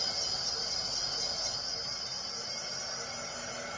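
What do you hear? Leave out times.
Crankshaft grinding machine's abrasive wheel grinding a crankshaft journal under coolant: a steady, high-pitched grinding hiss and squeal whose pitch and level jump abruptly several times.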